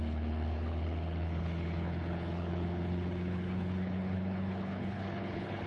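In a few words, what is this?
motorboat engine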